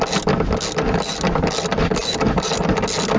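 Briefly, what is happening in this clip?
Ratchet wrench with a 14 mm socket clicking in quick repeated strokes as a rear seatbelt anchor bolt is backed out of the car floor.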